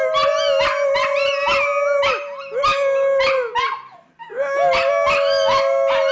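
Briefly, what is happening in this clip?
Several Chihuahuas howling together in long, held, wavering howls at slightly different pitches.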